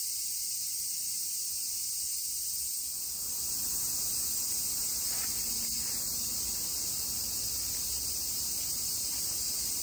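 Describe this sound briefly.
Steady, high-pitched chorus of insects singing without a break.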